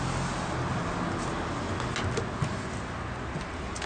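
A spoon stirring goulash in a cast-iron Dutch oven, with a sharp clink of metal on the pot about two seconds in and a fainter one near the end, over a steady background hum.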